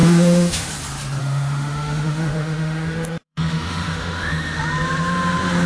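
Rally car engines on a tarmac special stage. One car is loud as it goes past and then fades away. After a short break in the sound, a second rally car's engine grows louder as it comes through the bend.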